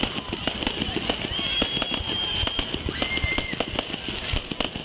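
Fireworks going off at close range: a rapid, irregular string of sharp bangs and crackles, several a second, from bursting shells.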